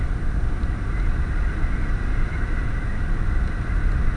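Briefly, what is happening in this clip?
Strong wind buffeting the camera's microphone: a steady, heavy low rumble with no let-up.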